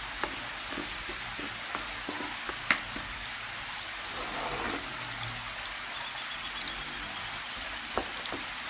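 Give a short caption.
Light clicks and taps of metal utensils and handling against a plastic serving plate over a steady low hiss.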